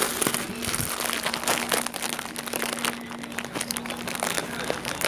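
Plastic crinkling and rustling close to the microphone: irregular crackles with no let-up.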